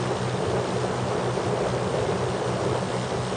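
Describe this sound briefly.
Lazair ultralight's twin engines and propellers running steadily in cruise, heard from the open cockpit with wind rushing over the microphone.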